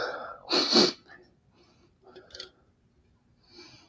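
A person sniffing hard through the nose about a second in, smelling a beer's aroma, followed by a few faint breaths.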